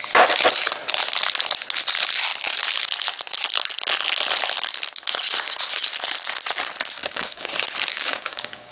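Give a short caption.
Wrapping and cardboard of a sealed hockey-card box being slit, torn and crinkled open.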